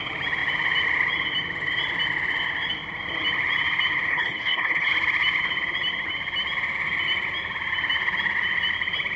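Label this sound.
tree frogs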